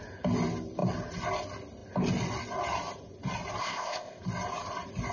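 A wooden spatula scrapes and stirs cornmeal in hot grease in a cast iron skillet, in a series of irregular strokes. The cornmeal is soaking up the grease and beginning to brown, the first stage of a sawmill gravy.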